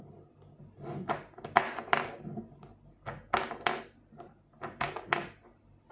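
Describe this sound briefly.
Small 5mm neodymium magnetic balls clicking and clacking as they are snapped together and shifted by hand, with irregular sharp clicks and short scraping rustles.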